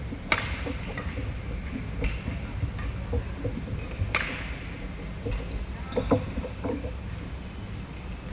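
Badminton rackets striking a shuttlecock in a rally: two sharp cracks about four seconds apart, with a fainter hit between them. Light taps and footsteps on the court follow later.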